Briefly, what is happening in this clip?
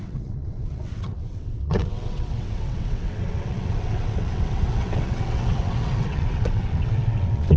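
Inside a car driving through snow and slush: the steady low rumble of engine and tyres.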